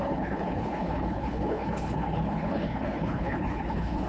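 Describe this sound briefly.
Fire apparatus diesel engine running steadily, a constant low rumble with a hum, and voices faintly mixed in.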